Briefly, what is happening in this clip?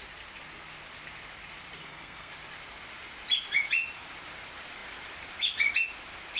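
Aviary birds calling in sharp chirps, grouped in quick runs of two or three notes that each drop in pitch, about ten runs with pauses between, over a steady rain-like hiss.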